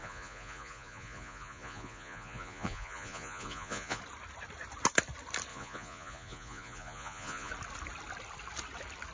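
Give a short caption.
Water trickling steadily in a small stream, with a few sharp knocks and rustles on top.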